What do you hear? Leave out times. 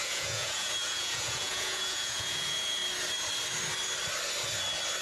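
Black & Decker PAV1205 Pivot 12-volt handheld car vacuum running steadily with a high motor whine while its nozzle is drawn over the carpet.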